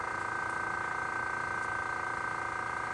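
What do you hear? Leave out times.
Airbrush spraying paint in long hissing passes, with two short pauses.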